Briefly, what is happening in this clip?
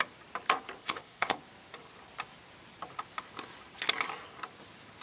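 Irregular sharp clicks and ticks.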